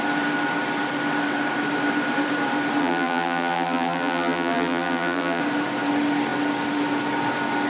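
Rubber hose production line running: a steady machine hum with a few fixed tones over an even hiss, with water jets spraying onto the hose in the cooling tank.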